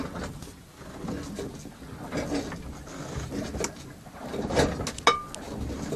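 Storm wind and choppy water around a boat: irregular surges of noise about every second, with one sharp knock near the end.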